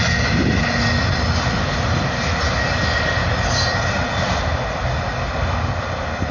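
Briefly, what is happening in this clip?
CN freight train rolling away after its last car has passed, the rumble of its wheels on the rails fading steadily.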